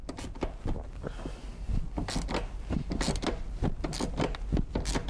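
Hand ratchet fitted with a Torx bit, clicking in irregular strokes as it is worked back and forth on a tight, threadlocked seat-rail bolt.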